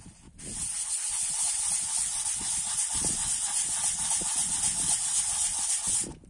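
Small steel blade rubbed by hand across a sanding disc, a steady gritty hiss that starts about half a second in and stops near the end.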